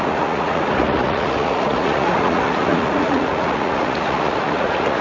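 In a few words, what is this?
stream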